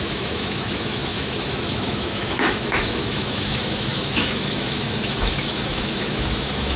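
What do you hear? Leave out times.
Chicken thighs sizzling in a frying pan: a steady hiss, broken by four sharp knocks.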